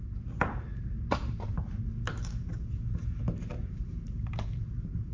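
Screwdriver prying and picking cut pieces of wood out of a wooden boat's hull planking: about half a dozen scattered sharp clicks and scrapes of metal on wood, over a steady low hum.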